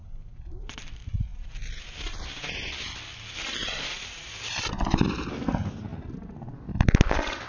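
Homemade vape pro-tank rocket hissing as its accelerant ignites, then bursting with two loud bangs about two seconds apart, in slowed-down playback. It explodes instead of launching, which the maker puts down to too much accelerant and too small a hole in the bottom to vent it.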